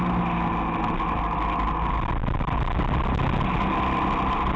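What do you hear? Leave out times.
Motorcycle engine being ridden through a series of bends, its revs rising and falling as it accelerates out of each corner and eases off into the next, with a heavy wind rumble over the microphone.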